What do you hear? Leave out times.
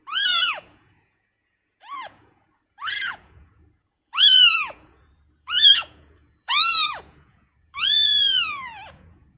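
Newborn ginger kitten mewing.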